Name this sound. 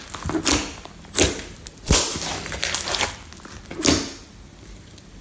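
slime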